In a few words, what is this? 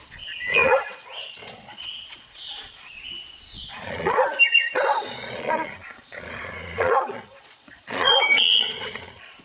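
dog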